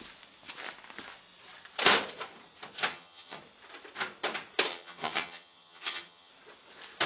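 Irregular clunks and knocks of hands and tools working in a car's engine bay under the raised hood, the loudest about one and a half seconds in.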